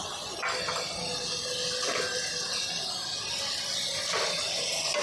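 Hilsa fish pieces sizzling in hot oil and spice paste that has been fried until the oil separates, in a metal pan. A wooden spatula scrapes and stirs, knocking sharply against the pan a few times.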